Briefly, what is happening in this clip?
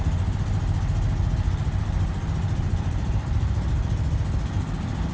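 River ferry boat's engine running steadily under way, a low hum with a steady hiss over it.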